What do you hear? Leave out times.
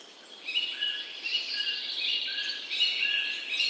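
A chorus of many songbirds chirping, trilling and whistling together. A lower call is heard a few times, and early on one bird repeats a short note steadily.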